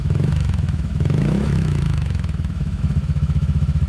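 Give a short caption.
Honda PCX 150 scooter's single-cylinder four-stroke engine idling through a J. Costa aftermarket exhaust with its dB killer removed, blipped several times.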